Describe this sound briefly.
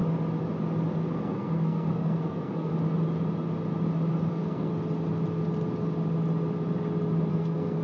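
Airbus A319 cabin noise during descent: steady jet engine drone and rushing airflow with a low hum and a higher whine.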